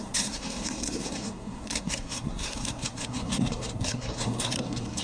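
A stick scraping through dry leaves and over paving stones: a quick, irregular run of short dry crackles, with one louder knock about halfway through.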